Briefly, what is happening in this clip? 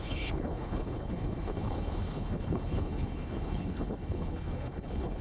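Steady street traffic noise of engines and tyres, overlaid with wind buffeting the microphone.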